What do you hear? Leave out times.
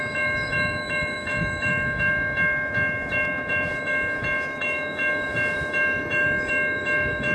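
Grade-crossing warning bell dinging at a steady, even rate while an approaching freight train's diesel locomotives rumble.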